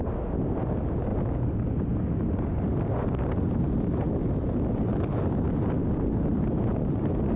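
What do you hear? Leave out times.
Steady, loud wind buffeting a moving camera's microphone, a low rushing roar that drowns out other sound.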